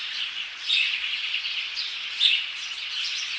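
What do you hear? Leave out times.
A chorus of many small birds chirping continuously, with short overlapping calls packed densely throughout.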